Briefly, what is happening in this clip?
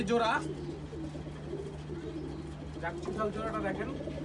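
Domestic pigeons cooing continuously in a loft cage, a low wavering murmur of several birds at once. A steady low electrical hum runs underneath.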